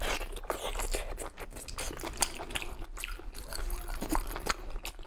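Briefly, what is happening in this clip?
Close-miked chewing and biting of braised meat and beef tendon in chili oil: a dense run of wet, sticky smacks and small crunches.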